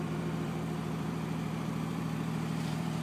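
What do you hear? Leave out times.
Air-cooled six-cylinder Deutz diesel of a 1977 Magirus-Deutz fire truck idling.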